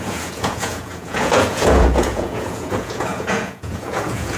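Cardboard firecracker boxes being handled around an open carton: light rustling and scraping, with a sharp thump a little over one and a half seconds in and a click near the end.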